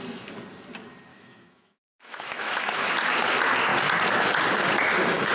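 Audience applauding in a large hall. The applause fades, cuts out completely for a moment about two seconds in, then comes back and holds steady.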